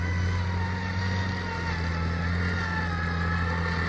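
Small farm tractor's engine running steadily under load as it hauls a cart of rice sacks, with a thin whine above it that sinks slightly in pitch.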